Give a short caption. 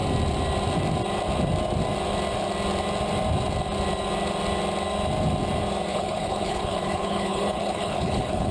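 DJI Phantom quadcopter's motors and propellers running with a steady, multi-toned hum, heard from the aircraft itself, the pitch shifting slightly as the motors adjust speed. Wind buffets the microphone with an uneven low rumble.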